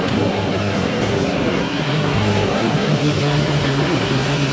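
Vehicle engines running at low speed as cars and a motorcycle drive slowly across a show stage, a steady low hum. The motorcycle engine grows louder through the second half.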